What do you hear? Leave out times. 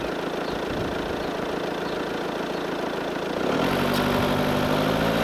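Audi A5's engine idling steadily.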